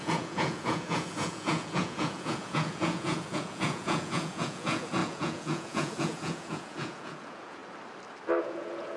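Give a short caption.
Baldwin 2-8-0 narrow-gauge steam locomotive working away under load.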